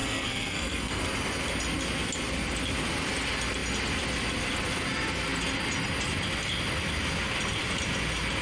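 A plastic extruded-netting machine running: a steady mechanical hiss and hum, with a few faint ticks and one sharper click about two seconds in.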